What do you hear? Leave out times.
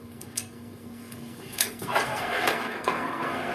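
Microphones on table stands being moved and handled: a few sharp knocks and clicks.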